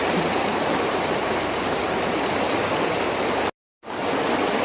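Steady rush of flowing river water, cutting out to dead silence for a moment about three and a half seconds in before resuming.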